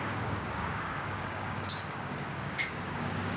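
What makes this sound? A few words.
traffic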